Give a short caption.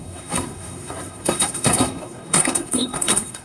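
Several sharp metallic clicks and knocks as the lock and latch on a box truck's rear cargo door are worked by hand.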